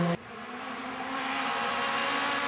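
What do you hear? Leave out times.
Rally car engines at high revs, one car after another, each note breaking off abruptly where the next begins. The engine pitch steps down and climbs again through the throttle and gear changes.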